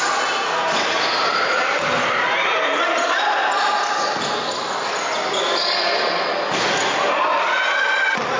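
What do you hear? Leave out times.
Live sound of an indoor basketball game: players' voices and shouts over a basketball bouncing on the court.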